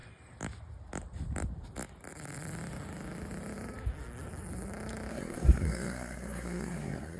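Horse passing a long, drawn-out fart: it starts about two and a half seconds in as a low rasp and settles into a steady, low buzzing tone that runs on for several seconds. A few sharp clicks come before it, and a short thump comes about five and a half seconds in.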